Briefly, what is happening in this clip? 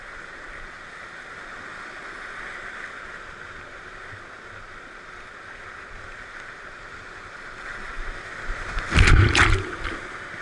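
Whitewater rapid rushing steadily around a kayak.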